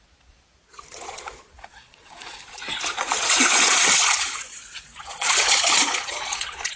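A hooked carp thrashing and splashing at the water's surface as it is reeled into the shallows, in several bursts of splashing, the loudest about three and a half seconds in.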